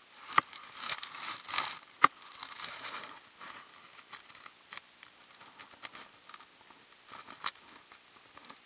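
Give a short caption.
Close handling noises as a soft-plastic worm is worked out of a largemouth bass's mouth: scattered clicks and rustling.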